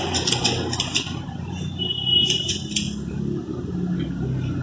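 Steel grooming scissors snipping a dog's tail hair: a quick run of sharp metallic snips in the first second or so, then three more about halfway through, over a low steady hum.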